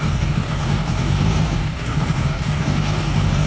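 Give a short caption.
1971 MG Midget's four-cylinder engine, rocker cover off, being started.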